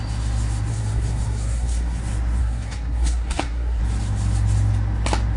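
Baseball trading cards being flipped through by hand: soft rustling of card stock sliding off a stack, with a few faint clicks as cards snap past. A steady low hum runs underneath.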